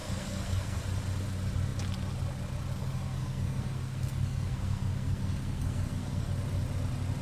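Chevrolet Equinox SUV's gasoline engine idling steadily at a low, even pitch.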